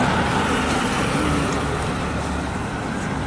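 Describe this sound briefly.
Street traffic: a steady hum of passing vehicles.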